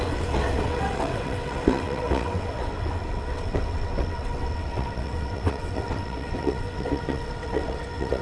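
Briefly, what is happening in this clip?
Passenger express coaches running along the rails as the train pulls into a station, heard from an open coach door. The running noise is steady, with thin squealing tones held above it and occasional clicks from the wheels and rail joints.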